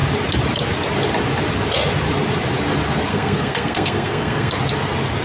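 Scattered metal clicks and taps of tools on a Honda CG 125's magneto flywheel as a puller is fitted to remove it, the loudest about one and a half seconds in, over a steady background hiss.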